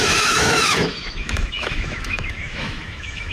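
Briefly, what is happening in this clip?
Outdoor ambience: a low rumble of wind on the microphone.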